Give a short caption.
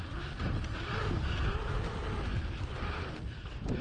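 Wind rushing over the camera's microphone together with the rumble of bicycle tyres rolling over a paved pumptrack: a steady low rumble that swells and dips as the rider pumps through the rollers.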